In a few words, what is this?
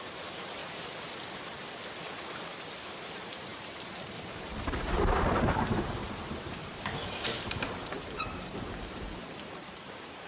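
thunderstorm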